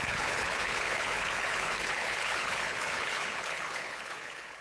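Concert audience applauding, the clapping fading away steadily until it is gone near the end.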